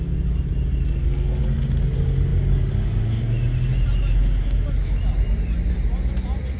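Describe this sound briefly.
Steady low rumble of vehicle engines and road traffic.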